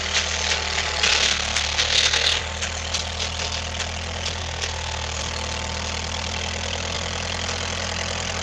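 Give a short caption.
Old skid steer's engine running, its note shifting several times as the throttle changes.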